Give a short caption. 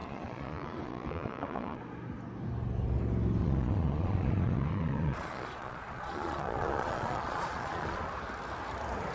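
Road traffic.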